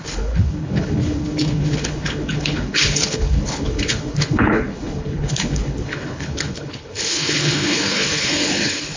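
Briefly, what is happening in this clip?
Masking tape being ripped off the roll and pressed and rubbed onto a metal iron body, in irregular rips and scrapes with two sharp tearing rips. Later a steady hiss takes over.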